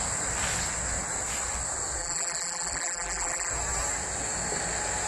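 Steady, high-pitched insect chorus of crickets, over a faint low background rumble.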